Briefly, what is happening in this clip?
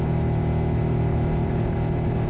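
Boat motor running steadily at a constant speed.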